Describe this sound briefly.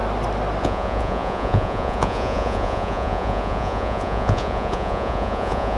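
Steady low hum and room noise, with a few faint light ticks as a putty knife works thick two-part epoxy filler on a mixing board.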